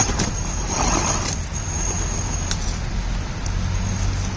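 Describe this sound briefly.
1/10-scale RC rock crawler working its way up a rock face: its electric drivetrain gives a high whine that comes and goes, with bursts of tyres scrabbling and scraping on rock.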